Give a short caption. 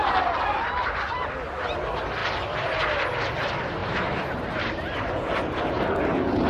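BAE Hawk T1 jets, each with a single Rolls-Royce Adour turbofan, making a low, fast opposition pass.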